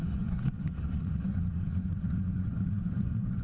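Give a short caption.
Mountain bike rolling over a dirt trail: a loud, steady rumble of wind and knobby-tyre noise on a camera mounted beside the front wheel, with scattered clicks and rattles from the bike.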